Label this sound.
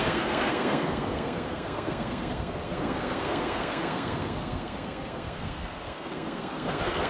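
ocean waves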